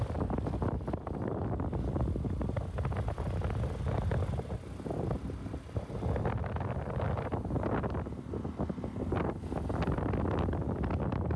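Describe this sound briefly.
Motorcycle running along the road with wind buffeting the microphone, the rush rising and falling in surges.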